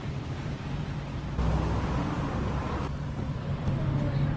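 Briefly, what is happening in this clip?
Road traffic noise.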